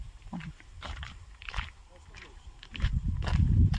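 Footsteps of a person walking outdoors, sounding as short separate steps. In the last second a louder low rumble builds up, like wind or handling noise on the microphone.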